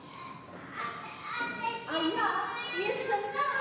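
A high-pitched voice in a large hall, with drawn-out held and gliding notes in the second half.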